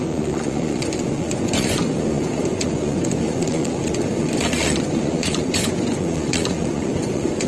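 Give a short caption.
Fishing boat's engine running steadily, with scattered light clicks and knocks.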